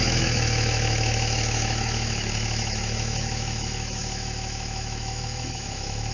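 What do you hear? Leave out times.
A pickup truck's engine running steadily at low revs close by while the truck moves slowly.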